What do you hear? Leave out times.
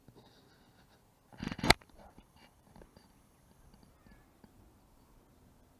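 Fingers rubbing and fumbling on a small handheld camera close to its microphone.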